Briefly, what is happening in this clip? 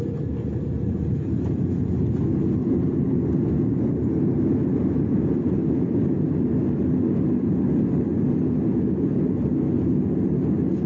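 Jet airliner's engines and reverse thrust heard from inside the cabin during the landing rollout.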